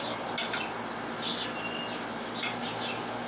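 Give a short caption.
Sliced potatoes sizzling on a hot gas grill grate as they are laid down one by one with metal tongs, with several sharp clicks of the tongs against the plate and grate.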